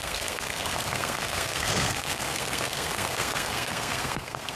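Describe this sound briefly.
Rain starting to fall: many scattered raindrop taps over a steady hiss.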